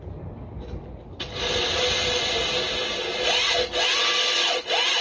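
Corded electric drill with a hole saw starting up about a second in and grinding into a ceramic tile. Its motor pitch rises and falls several times, with two short breaks.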